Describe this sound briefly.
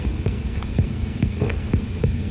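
Stylus tip tapping on a tablet's glass screen as sketch strokes are drawn.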